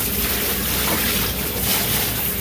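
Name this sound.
running water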